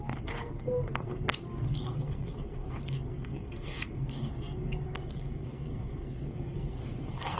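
Eating by hand from an aluminium foil takeaway tray: scattered sharp crinkles and clicks as fingers pick through the chicken and rice against the foil, with chewing, over a low steady hum.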